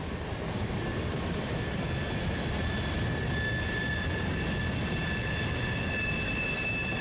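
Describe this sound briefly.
Freight cars rolling through a tight curve: steel wheels screeching against the rails in several high steady tones over a low rumble of wheels on track.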